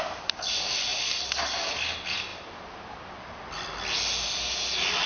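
Plastic wheels of a toddler's push walker rolling over a tiled floor, a gritty rubbing hiss. It stops for about a second midway and starts again.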